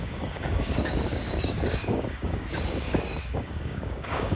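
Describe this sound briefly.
Freight train rolling past close by: a steady rumble of autorack cars' steel wheels clattering over the rail, with brief high-pitched wheel squeals several times.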